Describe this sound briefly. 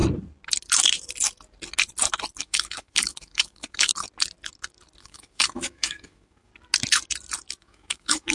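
Close-miked eating sounds: a person chewing and crunching mouthfuls of chole chawal, a run of quick wet clicks and crunches broken by two short pauses.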